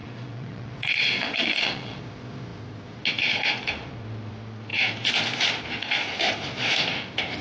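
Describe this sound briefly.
A fork beating eggs in a stainless steel bowl.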